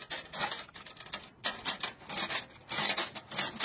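Rhythmic rasping strokes, about three a second with brief pauses, of metal engine parts being scraped by hand.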